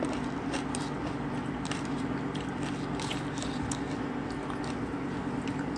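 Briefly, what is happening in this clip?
A person eating fruit: chewing with scattered small clicks and crunches, over a steady low hum.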